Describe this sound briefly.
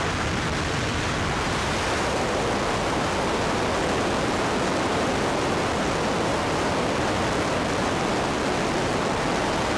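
SeaRey amphibian's pusher engine and propeller running steadily in flight, mixed with rushing air, heard from inside the cockpit as an even, loud roar.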